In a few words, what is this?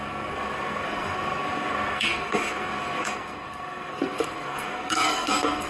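spoon and pot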